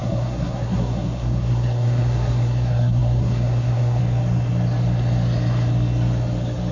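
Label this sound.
hum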